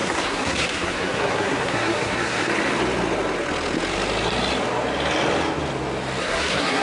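Off-road 4x4 engine running steadily at low revs over rough ground, growing louder near the end. A short knock is heard about three and a half seconds in.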